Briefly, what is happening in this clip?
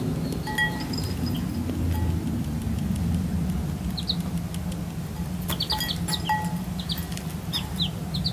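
Ducklings peeping.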